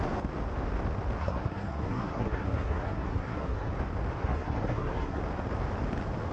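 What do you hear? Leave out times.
Steady wind noise buffeting the microphone of a sport motorcycle riding at speed on an open road, heaviest in the low end.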